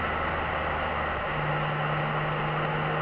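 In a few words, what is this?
car interior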